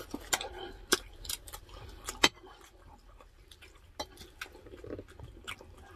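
Eating sounds: a spoon and fork scraping and clinking on a plate, with chewing and mouth clicks, heard as scattered irregular clicks.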